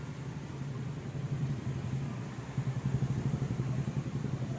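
An engine idling: a steady low hum over a rough rumble, getting a little louder about halfway through.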